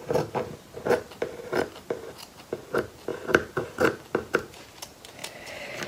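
Kitchen scissors snipping through parchment paper under puff pastry: a faint, quick run of short crisp cuts, about two or three a second, stopping about four and a half seconds in.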